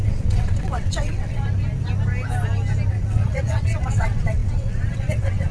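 Steady low drone of a tour coach's engine and road noise heard inside the cabin while driving, with passengers' voices murmuring over it.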